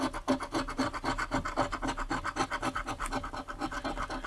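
Scratch-off lottery ticket being scratched off with rapid back-and-forth strokes, several scrapes a second.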